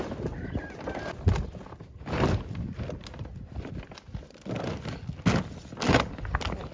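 Plastic tarpaulin rustling and crinkling in short bursts as it is pulled and smoothed over a dome-shaped shelter, with a dull thud about a second in.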